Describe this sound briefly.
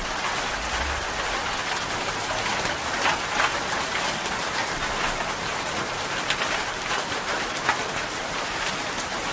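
Steady rain falling, with frequent sharp drop hits standing out.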